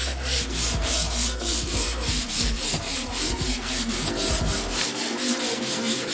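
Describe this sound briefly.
Hand dry-sanding with a Dura-Block sanding block over epoxy primer on a steel engine-bay wheel tub.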